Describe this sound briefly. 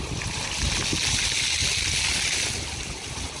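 Floor fountain jets spraying and splashing onto wet paving.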